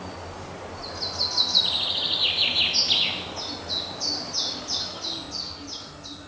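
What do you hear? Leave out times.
A small songbird singing.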